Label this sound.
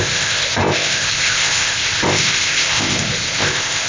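frying food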